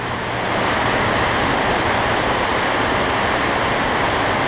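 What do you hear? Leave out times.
Tidal water of the Horizontal Falls rushing through the narrow cliff gap as the ocean squeezes through on a building tide: a steady rush of churning water.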